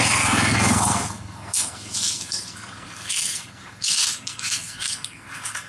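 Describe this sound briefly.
Dry leaf litter rustling and crackling.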